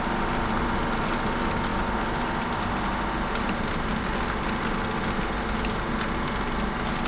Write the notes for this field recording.
Large air vent of an industrial building humming amidst rain droplets dripping from the roof. Recorded with ZOOM H5.